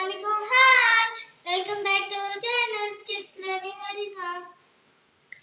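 A young girl singing a short tune in several phrases of held notes, stopping about four and a half seconds in.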